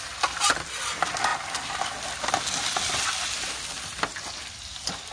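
Meatloaf sizzling in its juices in an aluminum foil pan on a hot griddle, with a metal spatula scraping and clicking against the foil pan several times as it is worked under the loaf.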